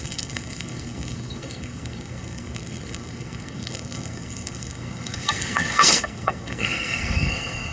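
Asparagus spears sizzling faintly on a charcoal grill. About five and a half seconds in come a few sharp metal clacks from the tongs, one much louder than the others, then a low thump.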